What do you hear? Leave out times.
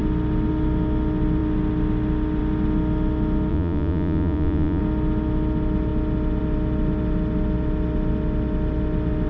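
Volvo EC60E mini excavator's diesel engine running, heard from inside the cab.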